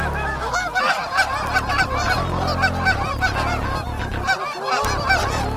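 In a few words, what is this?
goose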